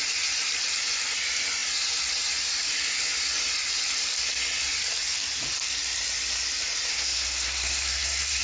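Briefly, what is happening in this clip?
Water from a salon shampoo-basin sprayer running steadily onto hair and into the basin during a rinse.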